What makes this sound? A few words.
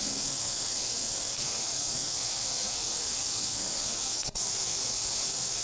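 hiss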